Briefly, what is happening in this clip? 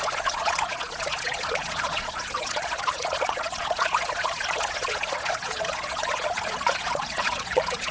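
Shallow stream rushing and gurgling over rocks, a steady babble of running water.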